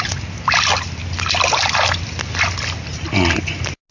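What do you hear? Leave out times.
Water splashing and sloshing in a shallow muddy stream as a person wades and works a bamboo plunge basket, hands groping in the water.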